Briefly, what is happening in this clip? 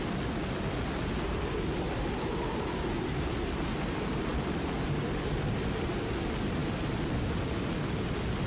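Loud, steady rush of fast-flowing floodwater, an unbroken roar with no let-up.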